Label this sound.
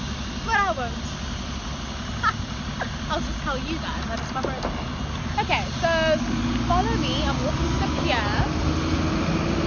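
bus engine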